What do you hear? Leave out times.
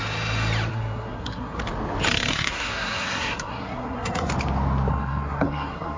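Cordless Milwaukee impact wrench undoing the half-shaft nuts on a lorry's drive-axle hub so the half shaft can come out.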